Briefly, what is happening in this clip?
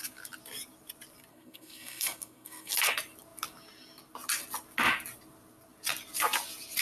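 Pages of a hardcover picture book being handled and turned: several short, crisp paper rustles and swishes.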